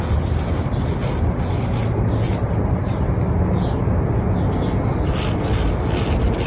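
Hobby knife blade scraping repeatedly across thread wound on a spool, a rough rubbing rasp as the thread frays.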